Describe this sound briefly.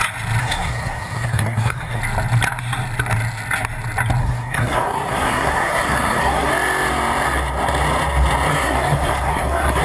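Formula Offroad buggy's engine running hard under load and revving up and down as it climbs, heard through a camera mounted on the car.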